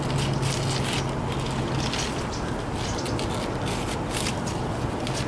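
Knife scraping and cutting the prickly leaves off wild cardoon leaf stems: a run of short, crisp rustling scrapes, with a sharper click near the end.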